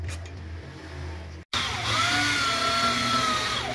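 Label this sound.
drill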